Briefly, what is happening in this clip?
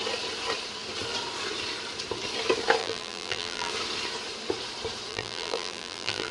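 Tomato-and-onion masala sizzling steadily in hot oil in a stainless steel pot.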